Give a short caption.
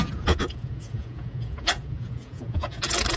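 A red plastic pick scraping and picking caked dirt off an old copper wheat cent against a wooden board. It comes in irregular bouts of scratching, with short clicks and brief pauses between them.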